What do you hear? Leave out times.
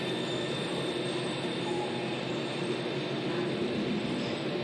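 AnsaldoBreda driverless metro train running through a tunnel, heard from inside the car: a steady, loud rumble of wheels on rails with a thin, high whine held throughout.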